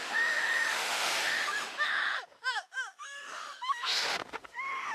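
Wind rushing over the ride-mounted microphone as a slingshot ride flings two girls through the air, with a long high scream over it. Short shrieks follow near three seconds in, then another gust of wind at about four seconds.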